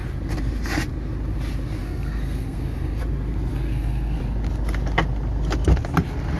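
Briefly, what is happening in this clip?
Car engine idling steadily while warming up in cold weather, muffled inside the cabin.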